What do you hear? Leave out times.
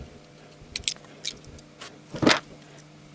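Ignition coils of a Honda D17A engine being handled and pushed into the spark plug wells of the valve cover: scattered clicks and knocks.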